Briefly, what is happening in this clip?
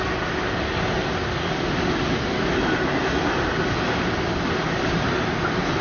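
Norfolk Southern freight train of empty intermodal cars rolling past at speed: a steady, loud rumble and rattle of steel wheels on rail.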